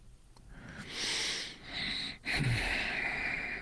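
A man sighing heavily in dismay as his trade goes against him: two long breathy exhalations, one about a second in and a longer one a second later, the second beginning with a brief low voiced sound.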